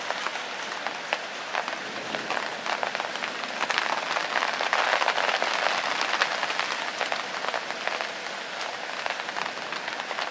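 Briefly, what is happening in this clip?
Rain falling steadily, with many sharp drips throughout.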